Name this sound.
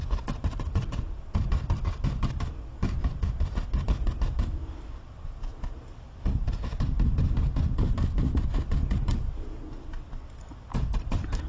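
paintbrush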